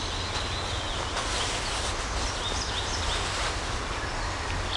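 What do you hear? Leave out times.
Several songbirds singing and calling in woodland, with short chirps and trills throughout. A steady low rumble of noise on the microphone runs underneath.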